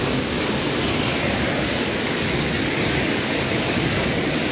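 Waterfall making a steady, even rush of falling water.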